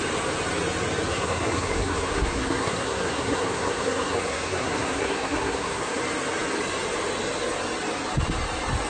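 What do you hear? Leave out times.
Handheld hair dryer blowing steadily on hair, a constant rush of air with a steady hum.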